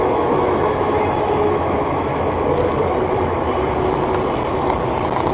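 Steady road noise inside a moving car's cabin, picked up by a dashcam microphone.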